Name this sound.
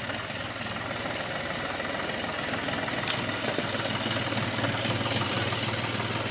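tractor engine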